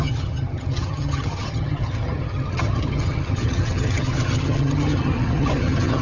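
Knife shredding a cabbage with faint cutting ticks, under a low rumble that grows steadily louder toward the end.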